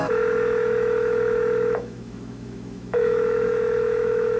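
Telephone ringing tone: two long, steady rings, each about two seconds, with about a second's gap between them.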